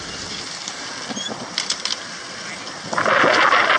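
Steady outdoor noise from the moving, handheld microphone, with a few light clicks about halfway through and a louder stretch of hiss for the last second that cuts off suddenly.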